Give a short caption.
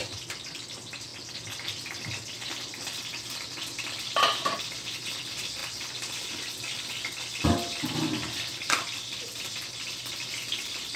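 Steady sizzle of food cooking in oil and sauce in pans on a gas stove, with a few sharp metal clanks as the wok's lid comes off and a spatula stirs the adobo.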